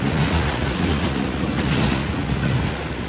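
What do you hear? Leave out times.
Autorack freight cars rolling past on steel rails: a steady wheel-on-rail rumble with a repeating clickety-clack as the wheels cross the rail joints.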